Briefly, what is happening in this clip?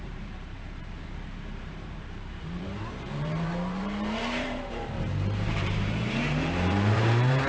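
Car engine heard from inside the cabin. It idles steadily.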